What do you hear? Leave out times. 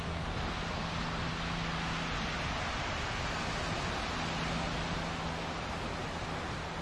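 Small waves breaking and washing up on a sandy beach, with a steady low hum underneath.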